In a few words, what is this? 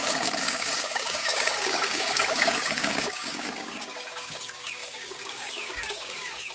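water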